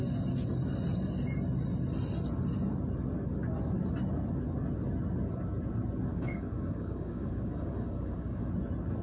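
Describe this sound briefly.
Diesel railcar running along the track, heard from inside the rear car: a steady rumble of the train underway.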